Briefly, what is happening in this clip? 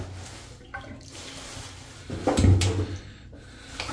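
Backed-up, sewage-filled bathtub water sloshing and gurgling in irregular splashes as a rod is worked in it near the drain, a sign of the clogged main toilet stack.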